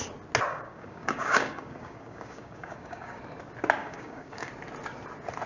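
Small cardboard box being opened by hand: its round seals broken and the flap pulled open, with scattered short taps and crackles of card and paper.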